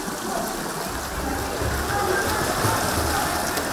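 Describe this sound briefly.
Swimmers diving in and splashing as they race in a pool, a steady wash of water noise, with children's voices in the background.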